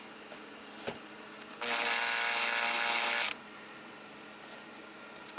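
Small electric motor spinning a fly-tying mandrel in two short runs with a steady hum, the first about one and a half seconds in and the second near the end. A single faint click comes about half a second in.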